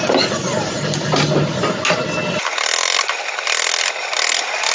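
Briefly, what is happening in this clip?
Hand chisel paring the edges of a hardwood bowtie key.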